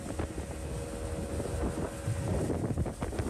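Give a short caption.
Motorboat engine running steadily under way across a lake, its hum mixed with heavy wind noise on the microphone and rushing water.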